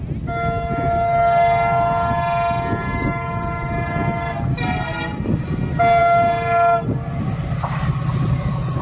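An approaching WDM-class diesel locomotive sounds its multi-tone horn: one long blast from about half a second in, then shorter blasts, over the steady rumble of the engine and train on the track.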